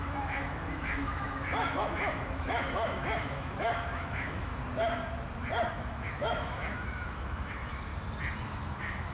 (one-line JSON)
{"title": "Werden, Essen, Deutschland - essen, werden, brehm island", "date": "2014-04-18 15:00:00", "description": "Auf dem Fussweg an der Stadtmauer. Der Klang der Enten, Fussgänger und ein bellender Dackel an einem sonnigen aber windigem Tag.\nProjekt - Stadtklang//: Hörorte - topographic field recordings and social ambiences", "latitude": "51.39", "longitude": "7.00", "altitude": "52", "timezone": "Europe/Berlin"}